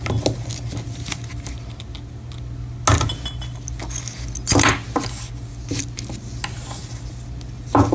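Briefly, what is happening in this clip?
Scattered small metal clicks, taps and scrapes of an Allen key and loose steel parts (end bracket, pin) being worked against the body of an air-blowing pneumatic valve during disassembly.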